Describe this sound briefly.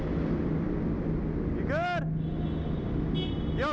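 Supermoto motorcycle engines running steadily at low speed inside a concrete drainage pipe, with a constant low engine drone.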